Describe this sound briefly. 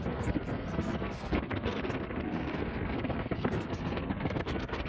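Wind buffeting the camera's microphone: a loud, steady rushing with a deep rumble underneath.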